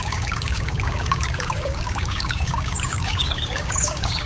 Court-St.-Étienne, Belgique - A river
A small river, called "Le Ry d'Hez".